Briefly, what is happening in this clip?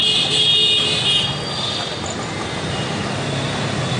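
Steady city street traffic.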